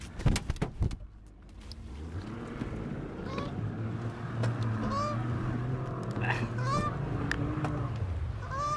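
Canada goose honking, about eight short honks spread over several seconds, over the steady low hum of a small boat's outboard motor. A few sharp knocks sound about half a second in.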